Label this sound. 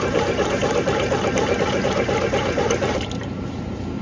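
juice dispenser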